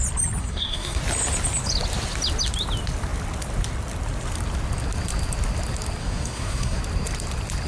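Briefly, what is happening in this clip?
Outdoor nature ambience.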